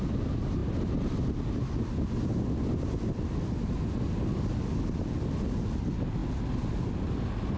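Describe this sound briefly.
Steady road and wind noise from a car driving at speed, an even rush heaviest in the low end that keeps the same level throughout.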